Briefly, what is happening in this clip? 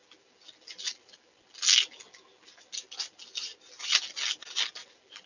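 Trading-card pack wrapper being torn open and crinkled by hand.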